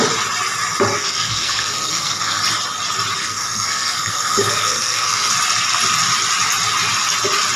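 Egg curry gravy sizzling in a pan while a metal spatula stirs it, knocking against the pan: one sharp knock just after the start, then a few softer taps.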